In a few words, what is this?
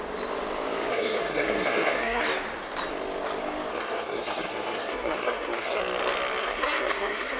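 engine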